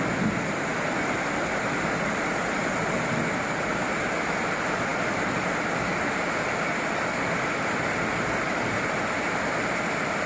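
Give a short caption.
Heavy rain pours on the station and track as a 205-series KRL commuter electric train rolls past, a loud, steady rushing noise.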